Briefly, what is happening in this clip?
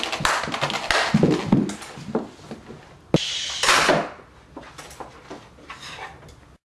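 Irregular knocks, thumps and clatter of children handling objects and moving about in a small room.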